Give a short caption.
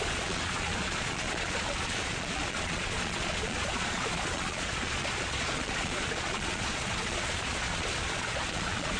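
Steady, even rush of running water, with no separate splashes, strokes or changes.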